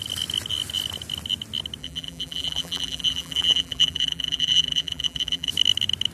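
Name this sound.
dosimeter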